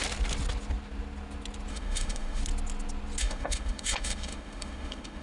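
Scattered light clicks and rattles of small keyboard parts being handled while foam and foil pads are fitted, over a faint steady hum.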